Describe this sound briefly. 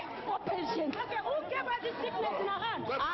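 Overlapping voices: several people talking at once, with no words clear.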